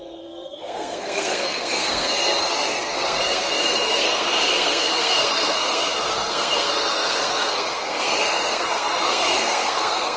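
Handheld electric blower speeding up from a low hum to a high whine over a rush of air about half a second in, blowing pollen into a bayberry tree for hand pollination. The motor runs steadily with a few brief dips in speed, then winds down near the end.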